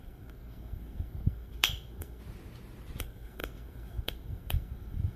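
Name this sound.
finger snap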